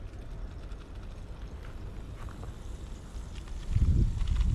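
Wind buffeting the microphone outdoors, a low rumble that grows louder about four seconds in, with a few faint ticks.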